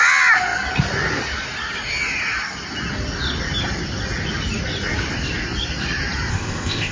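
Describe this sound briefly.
A crow cawing in pairs of harsh calls.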